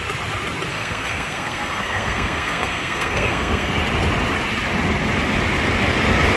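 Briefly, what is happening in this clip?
Miniature train rolling along its track, a steady rumble of wheels on rail.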